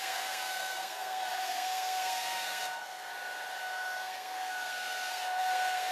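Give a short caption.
Hair dryer blowing hot air over masking tape to soften its glue: a steady rush of air with a steady whine.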